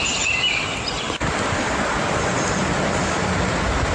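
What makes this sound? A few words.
birds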